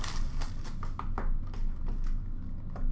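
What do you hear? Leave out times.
Hockey card pack wrappers being torn open and crinkled by hand, with irregular crackles and short rips throughout.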